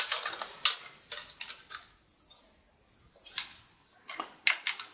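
A hard drive being pushed and snapped into a plastic drive caddy: scattered clicks, knocks and plastic rattles, with a short quiet pause in the middle.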